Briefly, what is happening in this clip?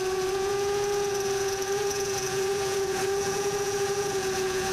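Steady hiss.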